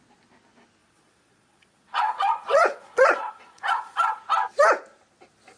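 German Shepherd giving a quick series of about eight short, yelping barks with its muzzle raised, starting a little over one and a half seconds in. The last call, at the very end, draws out into the start of a howl.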